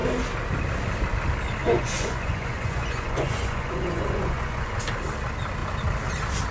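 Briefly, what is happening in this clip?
Heavy diesel earth-moving machinery running steadily under load.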